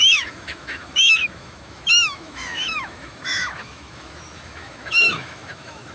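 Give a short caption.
A flock of black-headed gulls calling: many short, harsh cries from several birds overlapping, coming in quick clusters with brief gaps.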